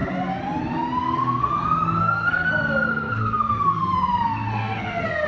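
Emergency vehicle siren on a slow wail: the pitch climbs steadily for about three seconds, falls back over the next three, and starts climbing again near the end.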